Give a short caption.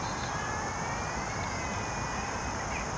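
Steady outdoor background noise: an even hiss with a constant high-pitched drone.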